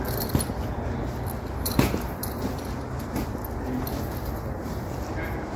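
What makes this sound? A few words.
background voices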